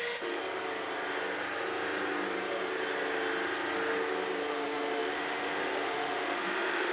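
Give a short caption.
Hoover Total Home Pet upright vacuum running steadily while cleaning a cat-litter mess from carpet, its motor tone shifting slightly in pitch as it works over the floor, with a steady hiss of airflow.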